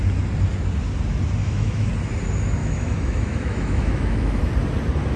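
Steady low rumble with a hiss above it: outdoor background noise.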